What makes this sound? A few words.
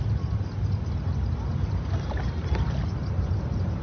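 engine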